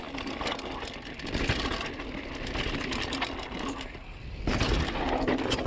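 A Mondraker mountain bike rolling over rough sandstone rock: a steady rattling, clattering rumble from the tyres and bike, full of small knocks. About four and a half seconds in, it turns louder and harsher as the bike and rider crash and tumble into rock and dry brush.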